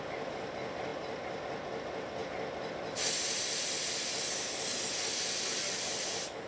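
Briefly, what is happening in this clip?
Clyde-GM G6B diesel-electric locomotive idling steadily at a standstill.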